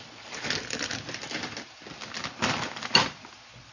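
Irregular clicks, knocks and rustling of hands handling kitchen utensils and packaging over a frying pan, with one sharp knock about three seconds in.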